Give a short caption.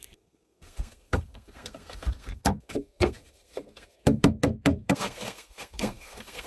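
Hand work with wood and tools.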